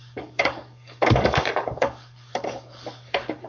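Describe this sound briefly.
Small plastic toy pieces clicking and knocking as they are handled and set down.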